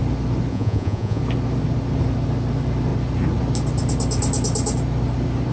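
Bench power supply under heavy load, feeding current into a shorted 15 V rail, with a faint steady low hum. About three and a half seconds in comes a quick, even run of about a dozen light clicks, as its adjustment knob is turned up.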